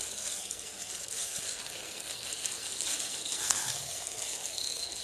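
Steady high-pitched insect trilling, with faint scattered clicks and scrapes of wire being twisted onto a wire-mesh fence.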